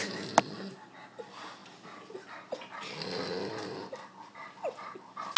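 French bulldog breathing noisily through its nose with a large pig ear clamped in its mouth. Two sharp clicks, one about half a second in and a louder one near the end.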